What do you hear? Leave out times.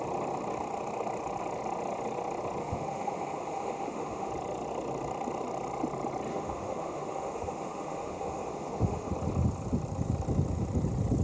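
A boat's inboard engine running steadily as a constant drone.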